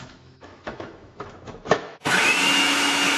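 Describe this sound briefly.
A few light clicks and knocks as pieces of roasted smoked herring drop into a plastic food processor bowl.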